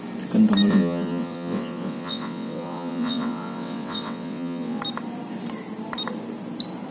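Keypad presses on a Verifone VX675 card payment terminal, each giving a short, high beep. There are about six, a second or so apart, as the terminal's download menu is stepped through from one file to the next.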